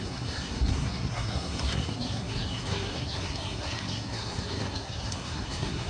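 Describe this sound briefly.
Footsteps walking along a dirt forest trail, with a few short bird chirps now and then.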